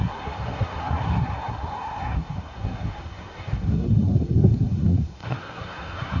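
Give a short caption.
Wind buffeting a camcorder microphone outdoors.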